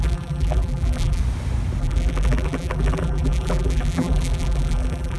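Soft rustling and scattered light knocks of two grapplers in cotton gis shifting and repositioning on a foam mat, over a steady low hum.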